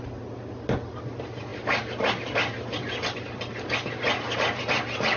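Dog panting: quick breathy strokes, about three a second, starting about two seconds in. One sharp knock comes about a second in.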